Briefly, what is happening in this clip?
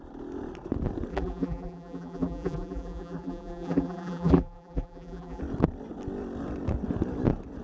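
An off-road vehicle running over a rough trail, its engine rumble rising and falling, with clatter and a few sharp knocks from the ride.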